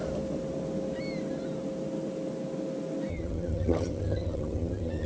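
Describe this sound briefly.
Steady whine of a bass boat's bow-mounted electric trolling motor, with short high chirps and a few light clicks.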